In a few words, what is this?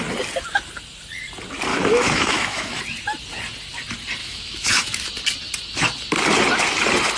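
water splashing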